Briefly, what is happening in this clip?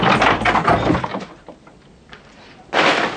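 An irregular series of wooden knocks, thunks and clatters as an old wooden door is pushed open and the doors and drawers of a worn wooden dresser are handled and things are moved about.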